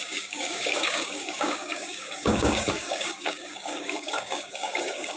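Chicken gravy with yogurt sizzling and bubbling in oil in a pan, frying down until the oil separates on top. A brief thump comes about two and a half seconds in.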